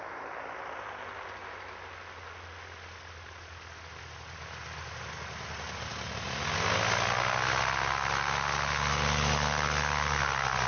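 Flex-wing ultralight trike's engine and propeller, faint and distant at first, then growing loud about six seconds in as the trike runs along the ground close by. Its pitch rises and then falls as it goes past.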